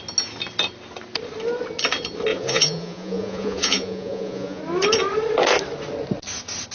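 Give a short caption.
Scattered metallic clicks and clinks of a spanner on coach-screw heads as a steel base plate is screwed down onto a wooden stump.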